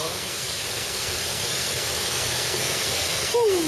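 Wide waterfall, the steady rush of water pouring over a broad rock ledge into a pool. A brief falling vocal cry cuts in near the end.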